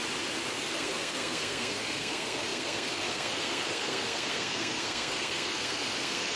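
Small waterfall and rocky stream rushing steadily, water tumbling over boulders close by.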